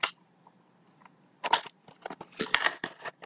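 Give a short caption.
A small cardboard toy box and its plastic packaging being handled and opened from the top flap.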